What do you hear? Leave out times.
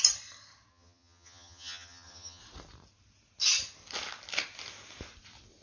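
Metal jewelry being handled on a cloth: a handful of short rustling, clinking bursts.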